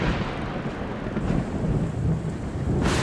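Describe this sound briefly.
Thunderstorm.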